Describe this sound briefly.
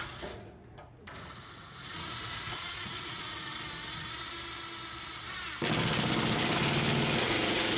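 Cordless impact driver driving a screw through a door floor guide into the floor. After a few light clicks as the screw is set.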